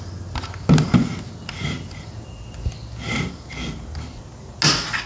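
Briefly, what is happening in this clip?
Handling of a small plastic gadget: a series of sharp clicks and light knocks.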